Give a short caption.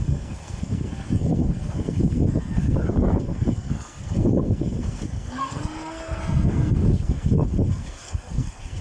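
Water gushing from a pipe into a fiberglass tank, with wind buffeting the microphone in uneven gusts.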